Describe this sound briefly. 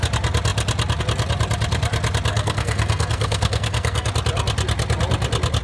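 A 1954 John Deere Model R's two-cylinder diesel engine pulling hard under full load as it drags a weighted tractor-pull sled, its exhaust giving a rapid, even pulsing beat.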